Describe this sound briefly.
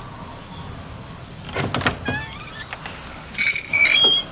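A wooden door creaking on its hinges.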